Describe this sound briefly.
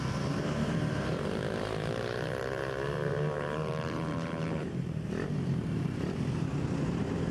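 Dirt-track motorcycles lapping a dirt oval, their engines revving up and down through the turns and straights.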